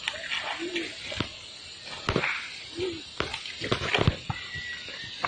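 Footsteps crunching over dry leaves and twigs on a forest path, with irregular sharp snaps and crackles, the loudest about four seconds in. Faint animal calls sound behind, a low note repeating about every two seconds.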